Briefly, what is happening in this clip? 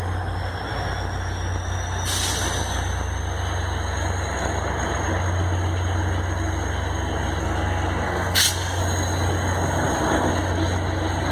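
VIA Rail's The Canadian passing at speed.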